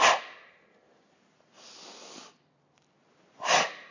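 A man's forceful, sharp exhalations timed to the movements of a chishi exercise: two short, loud breaths, one just after the start and one near the end, with a softer hissing breath in between.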